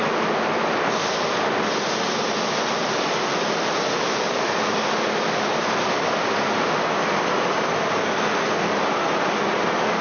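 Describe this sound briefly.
New York City subway train of R32 cars running alongside the platform: a steady, loud rumble of steel wheels on the rails.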